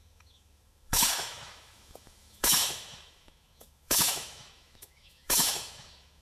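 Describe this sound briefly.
Suppressed AK-47 firing Brown Bear 196-grain 7.62x39 subsonic rounds.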